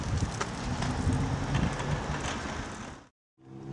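Outdoor parking-lot ambience: a low, even rumble of wind and distant traffic with a few light clicks. About three seconds in it cuts off to a brief silence, and a steady low hum follows.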